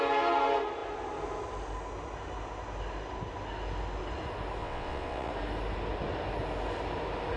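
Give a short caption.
Norfolk Southern diesel freight train passing close by, sounding its air horn.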